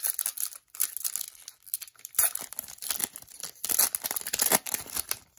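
Foil wrapper of a baseball card pack torn open and crinkled by hand: a run of crackling rips and crinkles, loudest around the middle, dying down near the end.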